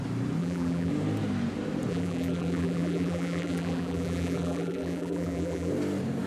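Stadler GTW diesel railcar approaching slowly round a curve, its diesel engine running with a note that drifts up and down in pitch. A few faint clicks of wheels over rail joints come near the end.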